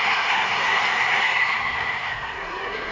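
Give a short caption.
Kyosho Blizzard SR RC snowcat driving through snow: its two brushed 540 electric motors and homemade metal gearboxes whine, the pitch rising and falling with the throttle.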